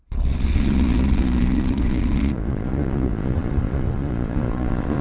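A motorcycle running while being ridden along a road, heard from on the bike, with steady wind and road noise. The sound starts after a short silence at the very start.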